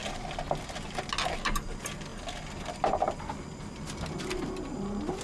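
Plastic food packaging crinkling and rustling as instant-noodle packets and a sauce sachet are handled and opened, with scattered sharp crackles, the loudest about three seconds in.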